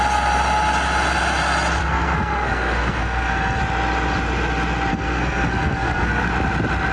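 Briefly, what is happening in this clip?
Millat (Massey Ferguson) farm tractor's diesel engine running steadily as the tractor drives across loose sand, a deep drone with a thin steady whine above it.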